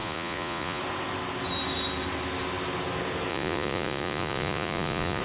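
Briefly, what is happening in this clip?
Three-motor glass edging and beveling machine running: its electric motors give a steady hum with several even tones over a noise haze.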